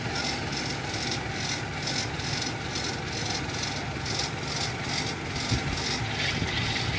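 Kubota DC-70 combine harvester's diesel engine running steadily as the tracked machine creeps down a steep dike slope, with a rhythmic high ticking about three times a second and a couple of faint thumps.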